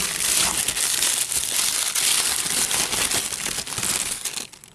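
Crumpled brown packing paper crinkling and rustling as it is pulled out of a cardboard box, going quieter about four and a half seconds in.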